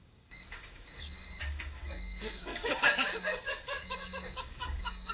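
Car lift's warning buzzer beeping in a high steady tone, in beeps of about half a second roughly once a second, as the lift lowers the car, with a low rumble under each beep.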